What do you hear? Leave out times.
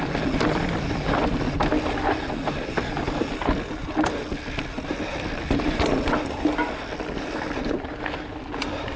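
Mountain bike rolling fast down a dry dirt trail: tyres on loose dirt and gravel under a steady hum, with frequent clicks and rattles from the bike over bumps.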